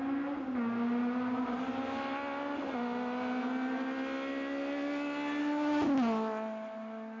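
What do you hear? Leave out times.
Peugeot 309 GTI 16V rally car's 16-valve four-cylinder engine at full stage pace: the revs climb steeply again and again and fall back with each gear change and lift for the bends.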